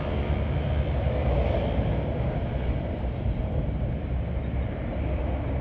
關渡大橋, Tamsui Dist., New Taipei City - Traffic Sound
The Bridge, Traffic Sound
Zoom H4n+Contact Mic